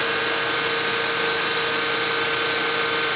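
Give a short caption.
Bacharach injection-pump test stand running a Bosch VE rotary diesel injection pump as it fires a set of injectors: a steady mechanical whine and drone.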